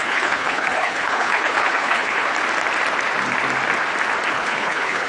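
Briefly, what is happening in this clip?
A large audience applauding, sustained and even, with a few voices faintly heard amid the clapping.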